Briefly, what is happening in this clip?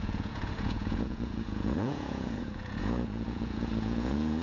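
The four-cylinder 600 cc Suzuki motorcycle engine of a home-built off-road buggy.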